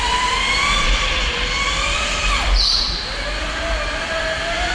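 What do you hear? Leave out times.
Electric go-kart motors whining, several pitches gliding up and down as the karts speed up and slow for the corners.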